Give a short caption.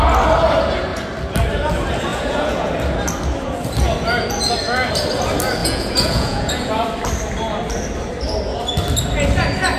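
Volleyballs being hit and bouncing on a hardwood court, with irregular slaps and thuds that echo in a large hall.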